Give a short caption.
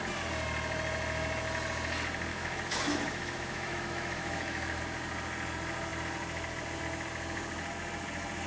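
Kubota compact tractor's diesel engine running steadily while its front-loader forks move logs.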